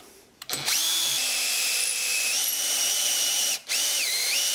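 Cordless drill boring a 3/16-inch pilot hole into oak. The motor whines up to speed about a second in, stops briefly near four seconds, then starts again, its pitch dipping for a moment.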